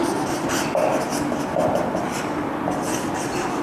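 Marker pen writing on a whiteboard: faint strokes with a few short, sharper strokes about a second apart.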